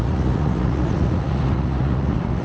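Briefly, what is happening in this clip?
Motorcycle engine running steadily at cruising speed, heard from the rider's seat, with road and wind noise.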